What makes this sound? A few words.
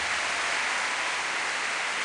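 applause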